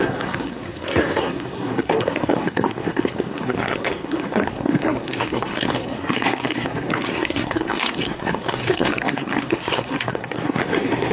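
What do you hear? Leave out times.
Close-miked mouth sounds of a person eating rfissa, Moroccan chicken with lentils on shredded flatbread, by hand: irregular chewing and mouth clicks throughout, with fingers picking through the soft food.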